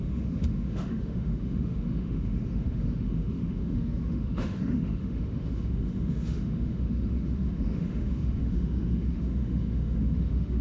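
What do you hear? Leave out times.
Steady low rumble inside the cabin of a British Airways Airbus A380 taxiing, from its Rolls-Royce Trent 900 engines and the airframe rolling over the taxiway.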